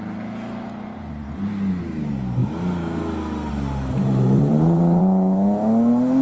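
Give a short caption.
Rally cars running one after another through a tarmac corner, their engines revving up and dropping back repeatedly as they brake, change gear and accelerate away, with a brief tyre squeal or two.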